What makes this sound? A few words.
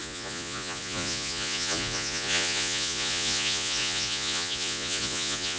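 frying fish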